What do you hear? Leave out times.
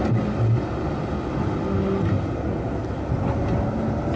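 Crawler excavator's diesel engine running steadily, with a faint hydraulic whine that slowly shifts in pitch as the boom and bucket move.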